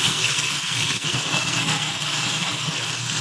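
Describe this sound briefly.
Sliced ivy gourd coated in mustard–poppy seed paste sizzling in a wok over a gas burner.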